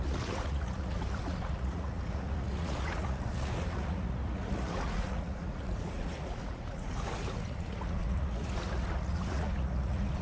riverside waves, Torun Poland
soft wave sounds on the Vistula River
5 April 2011, ~12:00